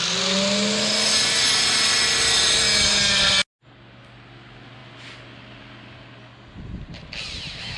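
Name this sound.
circular saw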